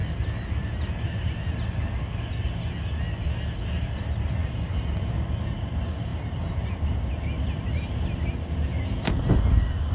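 Many faint, short bird chirps over a steady low outdoor rumble, with a sharp click about eight and a half seconds in.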